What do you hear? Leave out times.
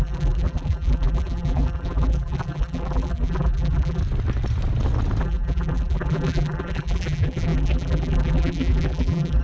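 Strong wind buffeting a microphone mounted on a harness-racing sulky moving at speed: a loud, steady low rumble, with rapid knocks from the horse's hooves and the cart on the dirt track underneath.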